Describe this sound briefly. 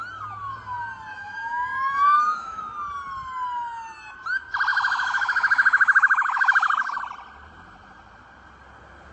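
Several police cruiser sirens sounding together as a convoy passes, overlapping fast yelp chirps with slower rising and falling wails. A harsh, buzzing horn blast.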